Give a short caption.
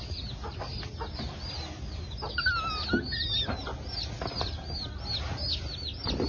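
Chicks peeping in a steady stream of short, high, falling chirps, with a few sharp knocks in between.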